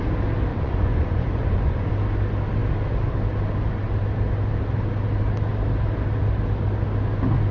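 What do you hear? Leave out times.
Steady outdoor town ambience: a continuous low rumble of distant road traffic with a constant hum and a few faint steady tones.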